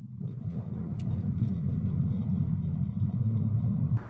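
Car driving, heard from inside the cabin: a steady low engine and road rumble that fades in at the start and cuts off at the end.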